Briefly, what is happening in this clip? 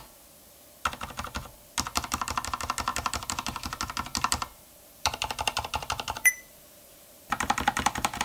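Typing on a Durgod Fusion mechanical keyboard fitted with Cherry silent red switches and PBT keycaps, a soft, muted clacking. Runs of quick keystrokes are broken by short pauses.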